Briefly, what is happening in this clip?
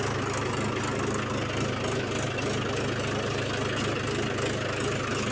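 Tractor diesel engine running steadily as the tractor drives along at low speed.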